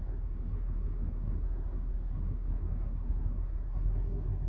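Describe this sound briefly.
Diesel engines of a DB class 642 Desiro railcar, heard from inside the passenger compartment, running at a steady idle while the train stands almost still.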